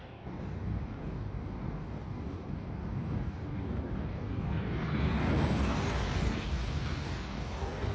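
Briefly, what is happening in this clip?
Shinkansen bullet trains, among them a green-and-pink E5 series, passing through a station at high speed: a loud rushing roar of air and wheels that swells as each train goes by. The sound is made of several separate passes spliced together, and two of them cut off abruptly.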